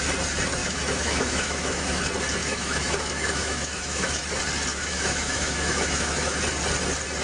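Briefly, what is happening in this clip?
Excavator-mounted hydraulic drum cutter milling a concrete wall: a loud, dense grinding and rattling of the rotating pick drum against concrete.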